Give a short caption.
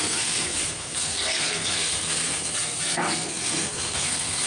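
Rustling and handling noise of things being packed and closed up by hand, with a few sharp clicks and knocks.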